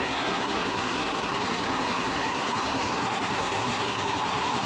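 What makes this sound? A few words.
power tiller engine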